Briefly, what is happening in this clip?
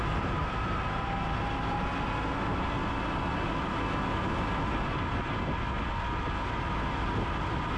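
Compact tractor engine running steadily as the tractor drives along.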